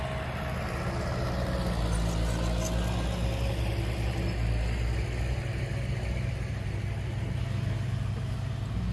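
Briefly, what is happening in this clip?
Heavy diesel engine running steadily.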